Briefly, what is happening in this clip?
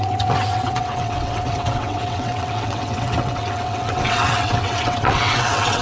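A spatula stirring a thick, creamy chicken and mushroom sauce in a non-stick frying pan, with a faint sizzle.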